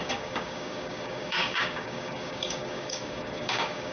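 Light metallic clicks and taps of small metal telescope-mount parts being handled as the slow-motion knob is taken off, about seven in all, the loudest pair about one and a half seconds in, over a faint steady hum.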